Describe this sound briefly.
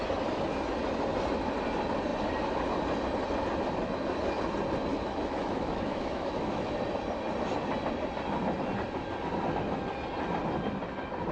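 Freight cars of a Canadian Pacific mixed freight train (boxcars and tank cars) rolling past on steel wheels, a loud, steady rumble.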